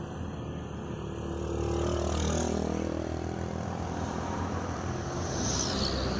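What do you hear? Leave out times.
Motorcycles passing close by one after another, each engine swelling and dropping in pitch as it goes past, with a steady engine drone between passes.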